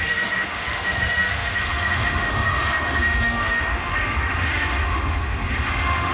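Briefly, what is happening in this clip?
Jet airliner engines spooling up.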